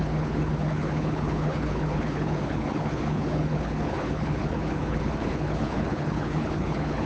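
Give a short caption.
Loud steady machine hum with a constant hiss, holding one low pitch without change.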